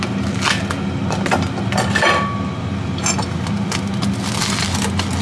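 Chef's knife cutting crisp fried pempek fish cakes on a wooden cutting board, with a fork holding them: a series of short crunches and knocks of the blade on the wood, with light clinks of metal, over a steady low hum.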